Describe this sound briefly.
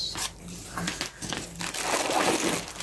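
Tissue paper and plastic packing being rustled and crinkled as they are pulled out of a handbag, with irregular scrunching and rustling throughout.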